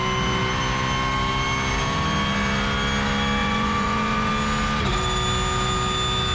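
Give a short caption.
Porsche 911 GT3 Cup's naturally aspirated flat-six heard from inside the cockpit at racing speed, climbing in pitch under full throttle and dropping abruptly at each upshift, with stretches where the note falls away as the car slows for corners.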